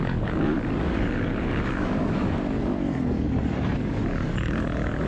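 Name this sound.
dirt bike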